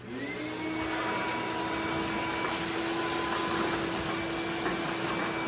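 Ridgid 16-gallon wet/dry shop vacuum switched on: its motor spins up to a steady pitch within about half a second. It then runs steadily with a loud whine and rushing air as the floor nozzle sucks up sawdust and leaf debris.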